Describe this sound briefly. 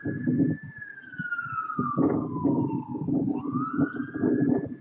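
An emergency vehicle siren wailing in slow sweeps.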